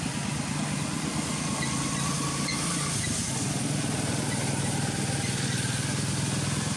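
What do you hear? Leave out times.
A motor running steadily, its low hum rising and falling gently in level.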